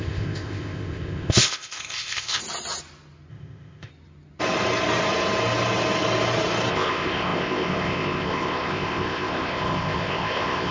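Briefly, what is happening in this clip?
Steady hum of running workshop machinery with a faint high whine.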